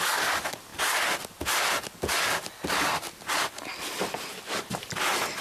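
A hand-held saddle-pad hair-removal brush pressed hard and scraped across a quilted saddle pad in repeated short strokes, a little more than one a second, dragging horse hair out of the fabric.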